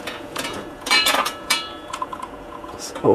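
Electrical cables being handled and pushed through a bundle of wiring: light rustling and scattered clicks, loudest about a second in.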